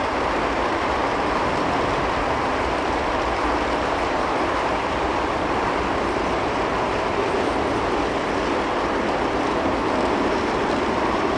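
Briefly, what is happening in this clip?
Steady rolling rumble of a long G-scale model freight train's wheels running along the track, many cars passing in an unbroken stream.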